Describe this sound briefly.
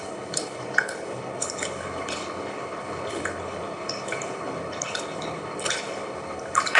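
Liquid being swirled in a glass beaker on a lab bench: faint, scattered drip-like ticks and small clicks of glass.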